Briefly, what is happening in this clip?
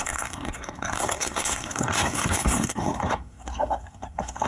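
Plastic wrapping and cardboard packaging of a trading-card box crinkling and rustling as it is handled, with scattered small clicks.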